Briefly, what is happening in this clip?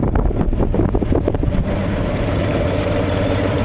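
Wind buffeting the microphone on a moving motorboat, over the steady hum of the boat's engine and water rushing along the hull.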